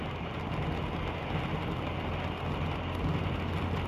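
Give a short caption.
Moving vehicle on a wet road: a steady low engine hum under a continuous rushing of wind and tyre noise.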